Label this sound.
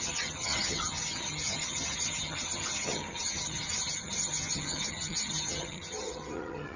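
water spray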